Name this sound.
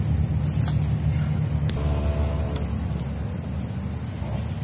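insects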